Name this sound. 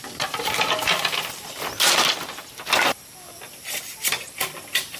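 scraping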